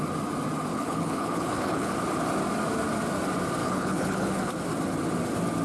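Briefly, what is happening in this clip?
Old loaded Toyota dump truck engine running close by, a steady deep hum.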